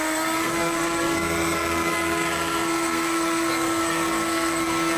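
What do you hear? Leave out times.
Electric motor and propeller of a Skywalker FPV plane in flight, heard from on board: a loud, steady drone with a clear pitch and a thin high whine alongside.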